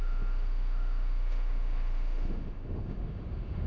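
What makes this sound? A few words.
truck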